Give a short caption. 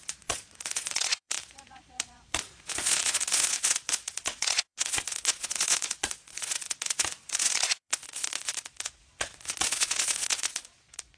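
Small handheld aerial firework, roman-candle type, firing a string of shots.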